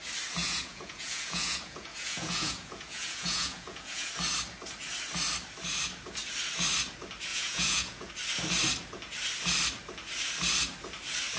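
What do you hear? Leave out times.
GD33/12X automatic indexing machine for assembling child-safe caps, running its cycle.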